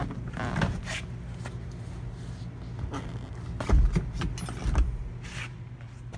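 Handling noise of a handheld phone camera being moved against clothing: scattered rustles and clicks, with a low thump about four seconds in and another about a second later, over a steady low hum.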